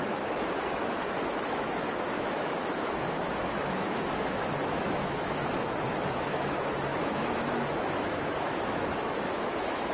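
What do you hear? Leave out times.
Mountain river rushing past the boulder: a steady, even rush of flowing water that does not let up.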